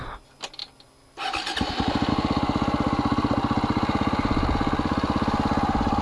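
Single-cylinder dirt bike engine being started: a couple of clicks, then about one and a half seconds in it catches and settles into a steady, evenly pulsing idle.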